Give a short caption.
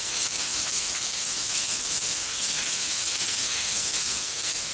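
Fine 1200-grit sandpaper rubbed by hand across the dried painted top of a wooden table, a faint high hiss in quick back-and-forth strokes: light sanding of the dry coat to smooth it before the next one.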